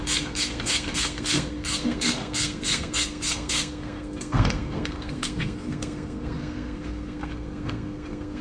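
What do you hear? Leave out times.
Hand-tool work on a diesel engine's cylinder head while the compression gauge is moved from one cylinder to the next.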